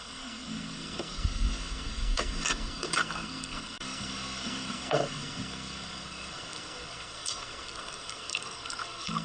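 Knife and spoon clinking and scraping against a metal plate as rice stuffing is scooped out of a roast chicken. A few sharp clinks come close together about two to three seconds in, another about four and a half seconds in and a single one near the end.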